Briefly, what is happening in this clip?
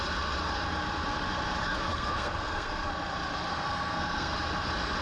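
Rental go-kart engine running hard through a lap, its pitch dipping and climbing with the kart's speed through the corners, over a heavy low rumble of wind on the onboard microphone.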